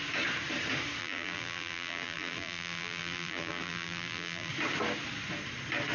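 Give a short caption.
Onion-tomato masala sizzling in a nonstick kadhai while a spatula stirs in bitter gourd seeds and peel, with irregular scrapes and taps of the spatula against the pan over a steady frying hiss.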